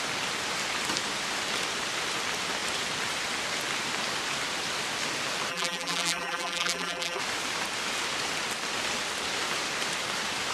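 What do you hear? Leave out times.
Steady rain falling on forest leaves and moss, an even hiss with occasional single drops ticking close by.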